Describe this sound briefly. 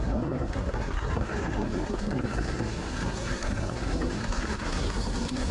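Steady wind rushing over an action-camera microphone and mountain-bike tyres rolling over a dirt trail during a descent, with light clicks and rattles from the full-suspension bike.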